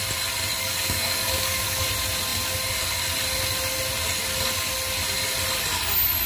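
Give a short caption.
Corded electric drill spinning a flexible wire cable inside a motorcycle exhaust header pipe to scour out carbon.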